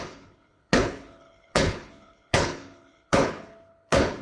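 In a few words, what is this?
meat pounding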